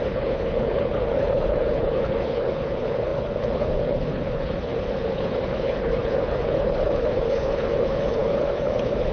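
A steady rumbling noise with a hum-like band in the low-middle range, unchanging throughout.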